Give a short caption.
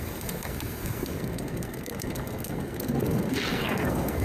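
A knife slicing through a seared beef steak on a wooden cutting board.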